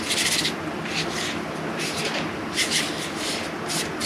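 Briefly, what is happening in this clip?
Paintbrush loaded with thick acrylic paint scraping and dabbing across the painting's surface in short strokes, about a dozen of them, over a faint steady hum.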